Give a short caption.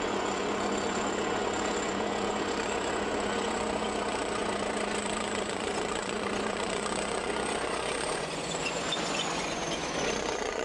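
Heavy earth-moving machine's engine running steadily, with a thin high whine above it. The sound changes abruptly several times as the shots change.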